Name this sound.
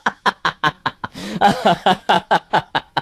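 dog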